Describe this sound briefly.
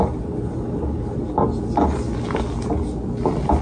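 A spoon stirring thick pumpkin dip in a ribbed glass mixing bowl.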